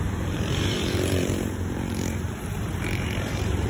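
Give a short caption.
Scania K410iB double-decker bus's diesel engine running close by, a steady low rumble, mixed with street traffic and passing motorcycles.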